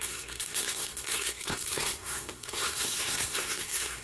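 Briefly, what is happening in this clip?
Clear plastic bag crinkling and crackling as it is handled, with scattered clicks.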